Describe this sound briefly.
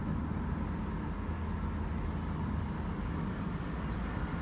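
Car driving along a freeway: steady engine and tyre rumble.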